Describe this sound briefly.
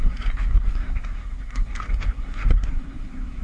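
A mountain bike descending a rough dirt trail at speed: a steady wind rush and rumble on the action camera's microphone, with the rattle of the bike over the ground and now and then a sharp knock.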